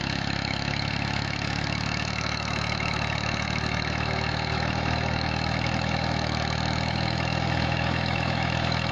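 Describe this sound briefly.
Massey Ferguson 240 tractor's three-cylinder diesel engine running steadily under load while it drags a leveling plank through a flooded rice field.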